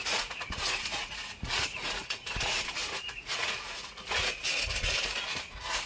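Socked feet stepping and shuffling across a trampoline mat: irregular soft thumps with rustling and clicks.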